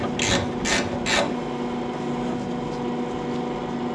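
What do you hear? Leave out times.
Hand ratchet wrench turning a bolt on a tractor's hood enclosure.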